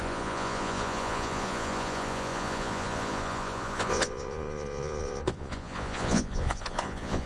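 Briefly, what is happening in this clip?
Steady road and tyre noise from a car driving on a wet highway.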